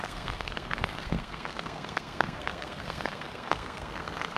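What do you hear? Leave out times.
Steady rain falling on a river's surface, a dense hiss of many small drop ticks.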